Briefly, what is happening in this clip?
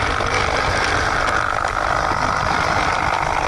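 Motorized antenna tracker turning on its pan turntable.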